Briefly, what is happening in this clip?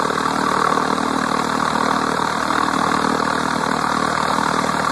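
Citabria light aircraft's piston engine and propeller idling steadily on the ground, heard from just beside the plane.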